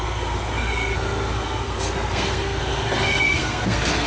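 A house cat meowing faintly a couple of times.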